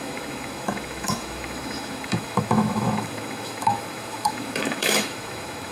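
Small metal clicks and taps from handling a whip-finish tool and fly-tying vise while the thread is finished off at a fly's head: scattered single clicks, with the loudest short rattle about five seconds in.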